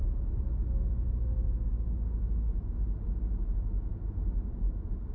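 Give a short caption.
Steady low rumble of a car driving, heard from inside the cabin: engine and tyre noise.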